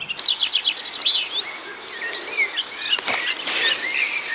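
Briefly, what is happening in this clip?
Wild birds chirping and singing, many short calls overlapping, over a steady outdoor background hiss.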